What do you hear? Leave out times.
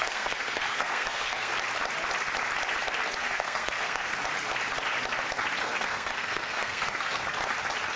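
Audience applauding.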